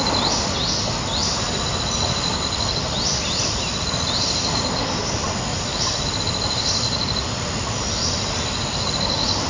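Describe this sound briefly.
Tropical forest ambience.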